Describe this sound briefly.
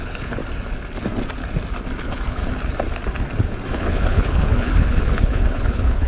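Wind buffeting the microphone of a mountain bike descending a loose dirt trail, with the tyres crunching over gravel and the bike rattling.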